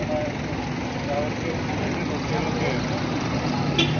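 Street ambience: a motor vehicle's engine running close by, getting a little louder toward the end, with indistinct voices in the background.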